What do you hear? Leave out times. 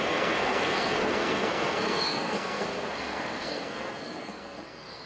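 A KiHa 147 diesel railcar coming in and passing close, with its engine running and its wheels rumbling and rattling over the track.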